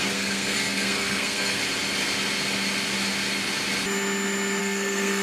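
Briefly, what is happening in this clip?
Steady drone of an MV-22 Osprey's turboshaft engines and prop-rotors heard inside the cabin.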